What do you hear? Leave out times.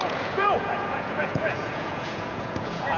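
Distant voices of players calling out on a football pitch during training, with a few sharp knocks of a football being kicked.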